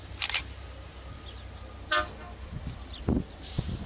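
A single brief toot of a diesel locomotive's air horn, one short pitched note, with a steady low rumble of wind on the microphone and a dull thump near the end.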